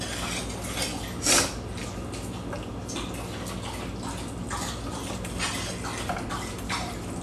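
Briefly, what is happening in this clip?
Silicone spatula scraping and pressing a noodle mixture flat in a glass baking dish.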